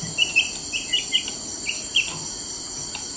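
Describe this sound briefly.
Steady high drone of crickets.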